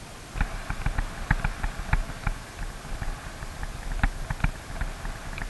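A bicycle and its mounted camera rattling over rough pavement: irregular clicks and knocks start about half a second in and go on over a steady hiss of wind and road noise.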